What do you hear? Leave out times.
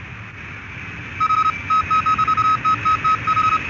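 Steady radio-style static hiss.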